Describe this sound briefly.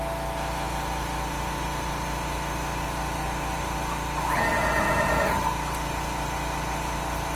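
CNC router doing an automatic tool change with its ATC spindle and pneumatic tool rack.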